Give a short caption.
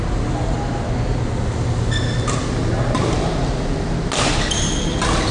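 Badminton rally.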